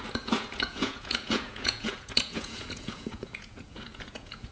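A crisp dark-chocolate-coated biscuit stick (Mikado/Pocky) bitten off with a sharp snap, then chewed with a run of irregular crunches that thin out toward the end.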